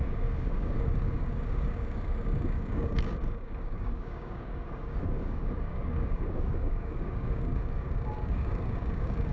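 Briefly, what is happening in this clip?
Street traffic noise heard from a moving bicycle.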